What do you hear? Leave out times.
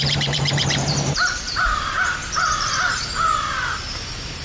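Birds singing.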